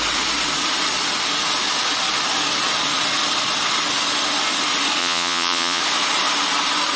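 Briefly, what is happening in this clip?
Band sawmill running with its blade sawing lengthwise through a log: a loud, steady mix of machine noise and blade cutting wood.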